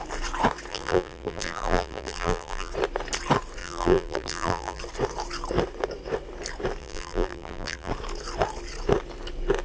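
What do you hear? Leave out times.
Close-miked crunching of shaved ice as it is bitten and chewed and scooped with a metal spoon.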